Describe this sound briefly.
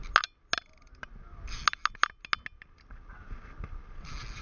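Conventional level-wind trolling reel being cranked to wind in line, its gears and handle making rapid clicks and rasping scrapes in uneven runs.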